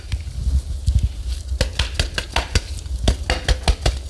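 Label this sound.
plate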